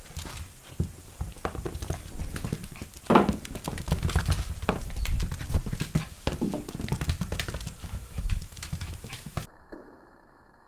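Pembroke Welsh corgi puppy's claws clicking and scrabbling on a hardwood floor as it plays, with irregular knocks and low thumps close to the microphone. The loudest knock comes about three seconds in.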